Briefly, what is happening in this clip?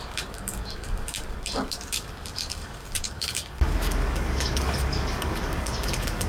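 Large kitchen knife cutting through a raw pumpkin on a wooden chopping board, with a run of short, sharp crunching clicks.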